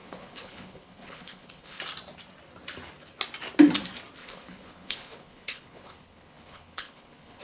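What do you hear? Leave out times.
Close-up eating sounds: chewing and wet mouth clicks and smacks, with fingers working rice and dal curry by hand.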